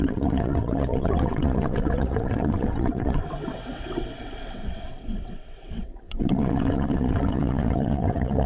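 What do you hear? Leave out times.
Scuba diver breathing through a regulator underwater. Long gurgling rushes of exhaled bubbles alternate with shorter hissing inhalations, about four breaths.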